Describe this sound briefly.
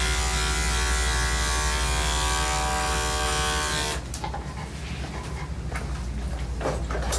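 Corded electric pet-grooming clippers running steadily as they cut through a dog's coat.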